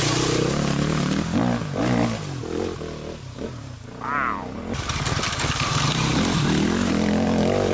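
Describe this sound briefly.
Sherco 450 SEF-R dirt bike's four-stroke single-cylinder engine being ridden hard, its revs rising and falling with the throttle and gear changes. The sound breaks off abruptly a few times.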